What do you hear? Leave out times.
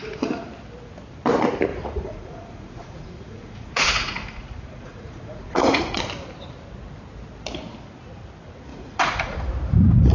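Hard jai alai pelota, thrown with a wicker cesta, cracking against the fronton's front wall and bouncing on the floor.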